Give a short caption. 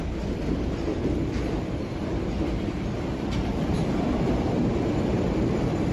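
New MBTA Red Line subway cars, built by CRRC, pulling into an underground station.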